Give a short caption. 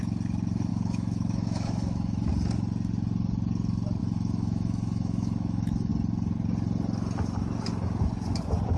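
An engine idling steadily.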